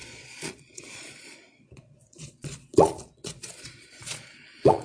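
Scraping and rustling of hands and a thin tool working at the Redmi Note 8's glued-in battery to loosen it from the frame. Two sharp knocks stand out, about three seconds in and near the end.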